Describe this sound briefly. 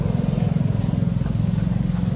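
Outdoor ambience: a steady low rumble.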